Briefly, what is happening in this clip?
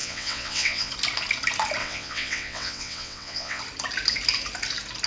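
Small cement tabletop waterfall fountain running.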